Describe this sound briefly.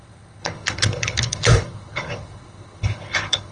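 Small plastic Lego pieces clicking and tapping as they are handled and pressed onto a Lego plate on a wooden tabletop, in three short clusters of clicks.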